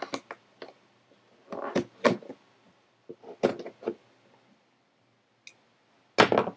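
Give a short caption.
A knife slitting the packing tape on a cardboard shipping box, heard as a series of short scraping and tearing strokes with pauses between.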